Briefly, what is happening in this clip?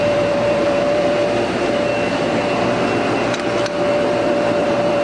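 Ultra Coat 1020 spot UV coater running.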